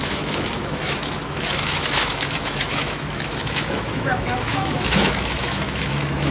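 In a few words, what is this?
paper wrapper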